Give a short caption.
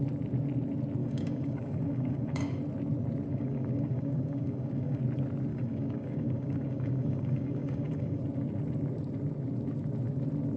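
A pot of coconut milk with bamboo shoots boiling hard on a stove: a steady low rumble of bubbling that keeps up without change.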